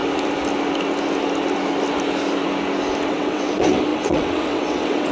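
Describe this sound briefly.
Wet squishing of thick coconut milk being stirred into chana dal kheer in a pot, over a steady low hum.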